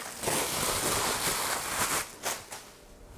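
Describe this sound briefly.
Plastic bubble wrap and baking paper crinkling and crackling as they are handled while a sheet of ready-rolled puff pastry is unwrapped and laid flat.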